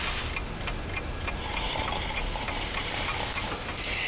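A clock ticking steadily in a quiet room, faint, over a low hum of room tone.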